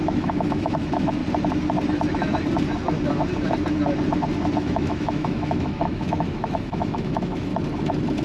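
Inside the cab of a moving truck: steady low road and engine rumble with a constant hum, and a light regular ticking about four times a second.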